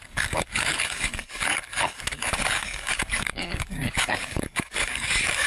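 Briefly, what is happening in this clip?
Pigs rooting at and mouthing a GoPro camera.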